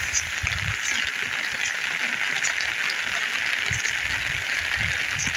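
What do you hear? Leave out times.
Steady rain falling, an even hiss of rain on the ground and leaves.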